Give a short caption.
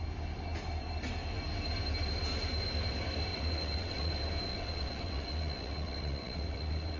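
Diesel-hauled passenger train running along a platform: a deep, steady locomotive engine rumble.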